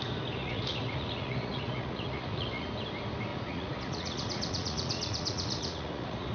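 Small birds chirping over a steady low background hum, with one fast, even trill of about eight or nine notes a second lasting about two seconds around the middle.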